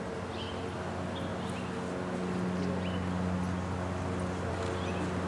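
A steady low hum, with short high bird chirps about once a second.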